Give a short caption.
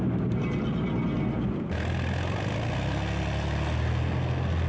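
Engine of a tracked armoured vehicle running steadily with a deep hum.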